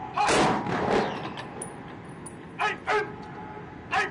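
Rifle volley from a Marine firing detail about half a second in, a sharp crack with a trailing echo. Then the detail commander barks short drill commands: two quick shouts around three seconds in and two more near the end, leading into the next volley.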